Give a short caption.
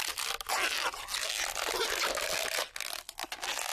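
Close, rough rustling and scraping of hands rubbing and pressing over a face in a facial massage, in irregular strokes with short pauses.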